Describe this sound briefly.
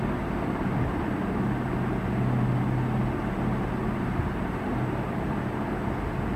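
Steady low hum and background noise with no speech, and a couple of faint clicks.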